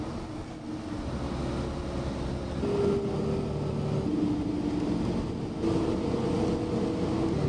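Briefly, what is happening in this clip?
Moving city bus heard from inside: a steady engine and road rumble.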